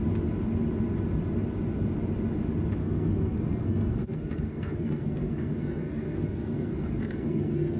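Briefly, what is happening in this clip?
Steady jet engine and cabin drone inside an airliner taxiing.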